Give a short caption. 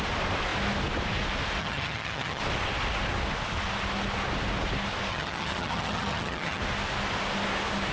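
Wind buffeting the microphone and water rushing past the hulls of a Dragonfly 25 Sport trimaran sailing at speed, over a steady low hum that swells and fades.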